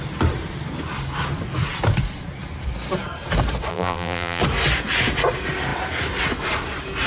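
Microfiber towel wiping and rubbing over a car's dashboard and seat, with a few light knocks, over a low steady hum.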